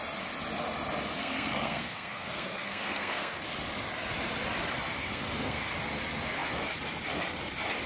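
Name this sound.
pressure washer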